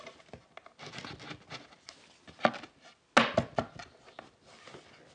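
Two white-faced cabinet board panels being handled and pushed together on wooden joining biscuits: light rubbing and tapping, with a sharp knock a little under two and a half seconds in and a louder one about half a second later.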